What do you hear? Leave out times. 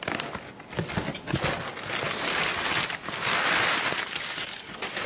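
A cardboard shipping box being unpacked by hand. A blade slits the packing tape.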